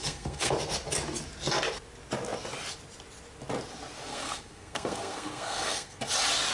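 Kitchen scissors snipping through the fabric binding of a wooden slat mat: a quick run of sharp cuts in the first two seconds. Then a paintbrush drags over wooden slats in long scratchy strokes, laying on green acrylic lacquer.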